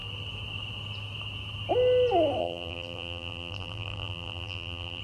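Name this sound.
owl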